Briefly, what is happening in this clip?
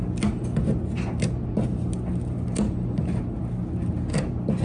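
Blue plastic trim tool scraping and prying old emblem adhesive off a painted vehicle panel.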